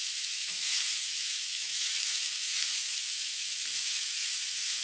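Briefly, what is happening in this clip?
Sliced onions sizzling in a little oil on a hot flat griddle (tawa).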